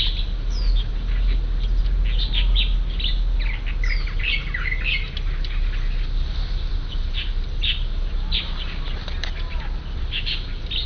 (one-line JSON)
{"title": "清水村, Nangan Township - Birdsong", "date": "2014-10-14 14:52:00", "description": "Birdsong\nBinaural recordings\nSony PCM D100+ Soundman OKM II", "latitude": "26.15", "longitude": "119.94", "altitude": "55", "timezone": "Asia/Taipei"}